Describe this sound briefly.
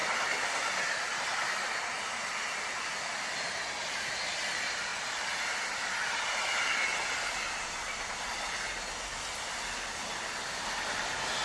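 Container freight train, headed by an electric locomotive, approaching and passing close by at speed.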